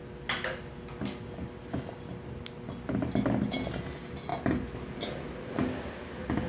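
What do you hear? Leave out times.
Painted porcelain jar being handled and turned on a wooden surface.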